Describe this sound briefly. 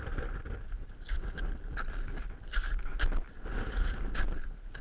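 Strong wind buffeting the microphone in uneven gusts, with a constant low rumble, over the crunch of footsteps on packed snow.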